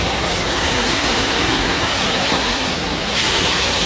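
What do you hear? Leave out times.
Steady fan noise of running kitchen equipment with a faint steady hum underneath.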